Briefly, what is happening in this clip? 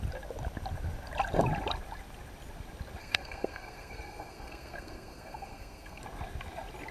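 Muffled underwater sound heard through a submerged camera.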